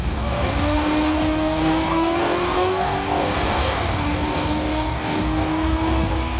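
Drag racing car launching and accelerating hard down the strip, its engine note climbing, dropping for a gear change about halfway, then climbing again.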